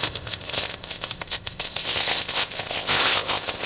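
Hockey card packaging being torn open and crinkled: a dense run of crackles and tears that grows busier and louder in the second half.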